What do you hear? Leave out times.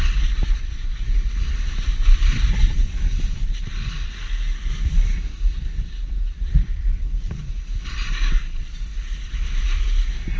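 Skis sliding and hissing on packed snow, the hiss swelling in repeated bursts as the skier turns, over steady low wind noise on the microphone from downhill speed.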